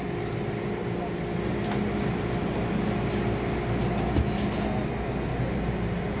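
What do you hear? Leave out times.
MTR M-Train electric multiple unit pulling away from a station platform, heard from inside the car: steady running noise of traction motors and wheels on rail, with a hum and a few light knocks.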